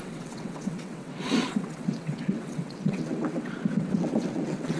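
Fillet knife cutting along a burbot's backbone and through its flesh on a wooden cutting board. A short scrape comes about one and a half seconds in, followed by a run of soft, irregular low taps.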